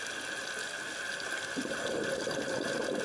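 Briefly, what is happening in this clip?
Scuba diver breathing through a regulator underwater, heard through the camera housing.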